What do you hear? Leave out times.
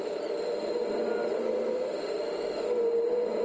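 Hydraulic pump of a 1/14-scale Kabolite K350-200 RC excavator running with a steady whine, its pitch shifting a little as the valves work the rotary log grapple.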